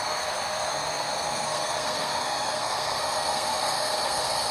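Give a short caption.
Train running.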